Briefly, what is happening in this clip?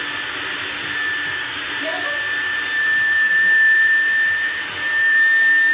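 Electric air pump running steadily while inflating a vinyl inflatable pool.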